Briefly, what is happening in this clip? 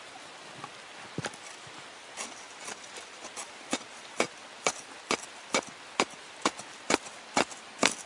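Sharp, dry knocks of an axe chopping at a piece of wood.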